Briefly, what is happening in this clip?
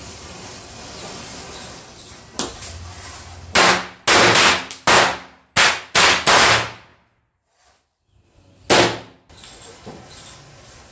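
Diwali firecrackers going off one after another.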